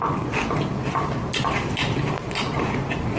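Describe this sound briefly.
Spoon clinking and scraping against a ceramic bowl as curry rice is scooped up, with quiet chewing between bites.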